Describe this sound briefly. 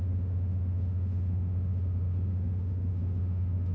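Inside a diesel Avanti West Coast train running at speed: a steady low drone and rumble of engine and wheels on rail, unchanging throughout.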